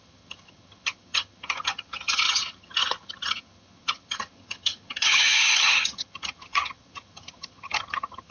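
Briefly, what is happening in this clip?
Scattered small clicks and short scrapes of a screwdriver turning the battery-cover screw on the underside of a Plarail toy train's plastic motor car.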